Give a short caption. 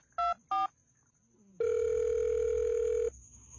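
Telephone keypad beeps, three quick ones, dubbed over a finger pressing a cat's face.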